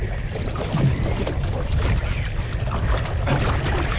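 Wind buffeting the microphone, with sea water washing against a small outrigger boat.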